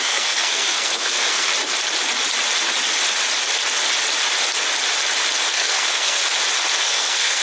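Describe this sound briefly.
Steady hiss of heavy rain and wet road heard from a moving car, even and unbroken throughout.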